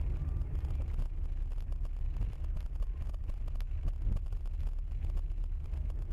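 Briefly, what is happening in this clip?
Inside a moving car, engine and tyre noise picked up by a windshield-mounted dashcam: a loud, steady low rumble on a wet road.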